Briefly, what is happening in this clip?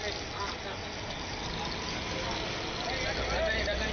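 Roadside street noise: a steady wash of passing traffic with faint background voices.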